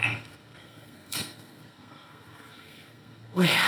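A pause in a woman's talk. There is a brief vocal sound from her at the start and a single sharp click a little over a second in, then near silence until she says 'ой' near the end.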